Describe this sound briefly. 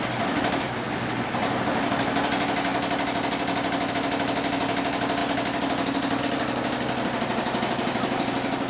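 A homemade power hammer, driven by a cut-down car differential, hammers rapidly on a sheet-metal panel being shrunk between its dies.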